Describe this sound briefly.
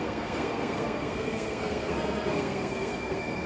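Moscow Metro train running along the platform track: a steady rumble with a thin, high, steady whine held above it.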